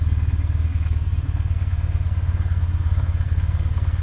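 BMW motorcycle engine idling steadily with an even, pulsing beat.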